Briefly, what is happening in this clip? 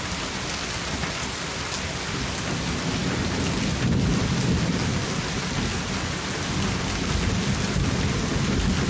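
Steady rain hissing.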